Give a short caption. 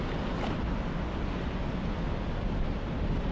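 Wind buffeting the microphone over the steady wash of sea surf breaking on the shore.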